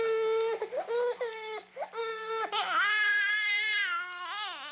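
Baby crying: a run of short cries, then one long wail from about two and a half seconds in, ending in a short rising cry.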